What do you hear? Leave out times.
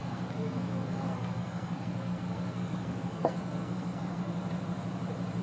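Steady low hum of emergency vehicles' engines idling.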